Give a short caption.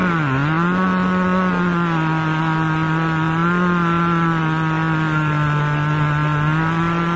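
Two-stroke chainsaw running at high throttle under load, ripping a log lengthwise in a homemade chainsaw-mill frame.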